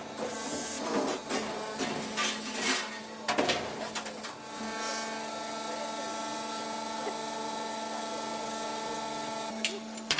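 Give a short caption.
Ron Arad's 'Sticks and Stones' machine running with a steady motor hum.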